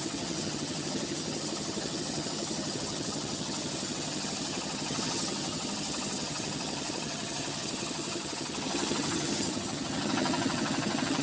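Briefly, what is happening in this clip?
Band sawmill running steadily, its blade sawing through a waru (sea hibiscus) log, a machine drone under a dense hiss from the cut.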